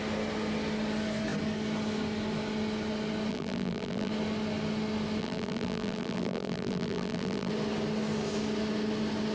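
2012 SMW traction elevator starting off and travelling in its shaft: a steady machine hum, with a higher tone joining about half a second in and a single click shortly after.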